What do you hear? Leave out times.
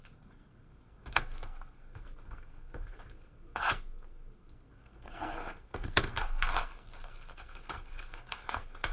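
Clear plastic shrink wrap torn off a box of trading cards and foil card packs being torn open and crinkled. A few sharp taps come first.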